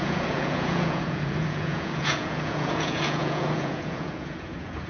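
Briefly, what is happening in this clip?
Roller coaster running along its steel track.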